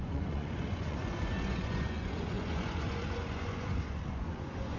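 Bus engine running, a steady rumble with road noise, which cuts off suddenly at the end.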